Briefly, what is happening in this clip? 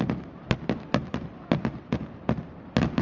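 Aerial fireworks going off.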